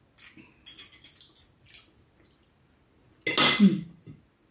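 Metal fork and spoon clinking and scraping against a ceramic soup bowl while cutting meatballs: a string of light clicks, then one louder burst of noise about three and a half seconds in.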